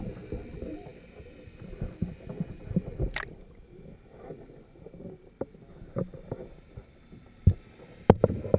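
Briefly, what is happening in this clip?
Muffled water sloshing and knocking heard through a GoPro's waterproof housing just under a kayak, with scattered sharp clicks and thumps.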